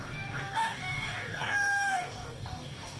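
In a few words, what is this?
rooster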